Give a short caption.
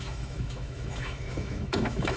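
Plastic cap being worked loose and lifted off the xTool P2 laser's coolant water tank.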